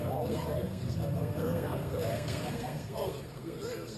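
Indistinct voices of several hockey players calling out across a large indoor rink, none of it clear words, with a few brief clacks around the middle.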